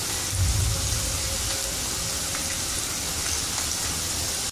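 Sliced onions frying in hot oil in a karai for beresta: a steady low sizzle with scattered small crackles. The sound drops out for an instant near the end.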